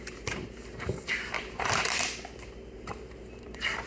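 Pages of a large paperback picture book being turned and handled: paper rustling and swishing, loudest about two seconds in and again briefly near the end.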